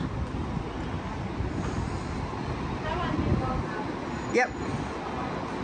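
City street ambience: a steady hum of traffic and street noise with faint voices of passers-by. A little past the middle comes one very brief, sharp, pitched sound, the loudest moment.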